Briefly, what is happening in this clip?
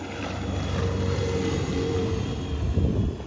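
The 6000 W electric motor of a homemade foam boat whines at a steady pitch under way, over the rush of water and a low rumble.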